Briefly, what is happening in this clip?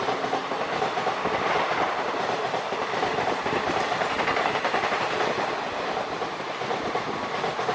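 Indian Railways passenger coaches passing at about 110 km/h, their wheels clattering over the rail joints in a dense, continuous run, in heavy rain.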